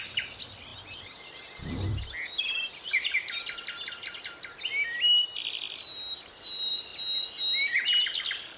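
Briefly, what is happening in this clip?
Several small songbirds chirping and trilling in quick, high, varied phrases.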